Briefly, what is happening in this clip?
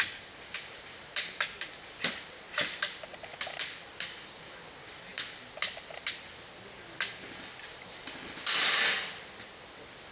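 Airsoft BB fire at a wooden pill-box.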